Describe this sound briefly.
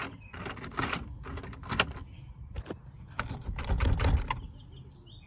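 A door being pulled shut by its lever handle: a run of clicks and knocks from the handle and latch.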